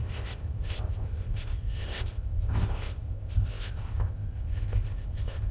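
Cloth shop towel rubbing and wiping around the oil drain plug on a truck's oil pan, cleaning dirt away from the plug: a series of short, irregular scuffing strokes over a low steady hum.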